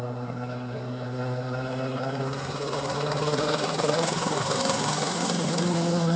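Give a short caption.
Engine of a vintage starting-gate car running steadily and growing louder as it leads the field of trotters toward the camera.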